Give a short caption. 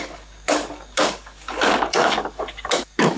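Hollow knocks and clatter of bamboo poles being handled and set down.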